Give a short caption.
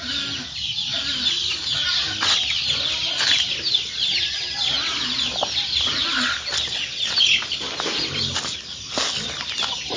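Backyard chickens clucking under a steady high-pitched chirring.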